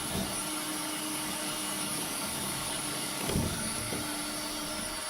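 Cordless drill running steadily as it bores a hole through the boat's composite cabin side, a constant motor whine under the cutting noise, cutting off suddenly at the end.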